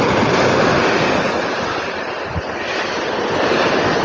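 Sea surf washing onto the beach, a steady rush that swells, dips about halfway through, then builds again, with wind buffeting the microphone.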